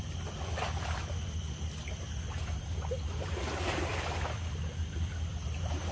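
Seaside outdoor ambience: a steady low rumble with soft swells of rushing noise about a second in, around four seconds, and again near the end.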